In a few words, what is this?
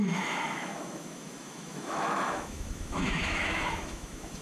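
breathing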